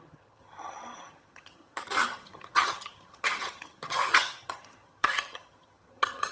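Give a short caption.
Steel spoon scraping and knocking against a stainless steel mesh strainer while tamarind pulp is pressed through and cleared off: a series of short metallic scrapes and clinks.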